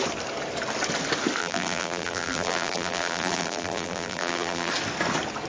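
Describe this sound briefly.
Sea water washing against a boat's hull: a steady hiss with now and then a brief faint slap.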